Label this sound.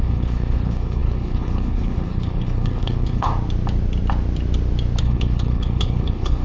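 ratchet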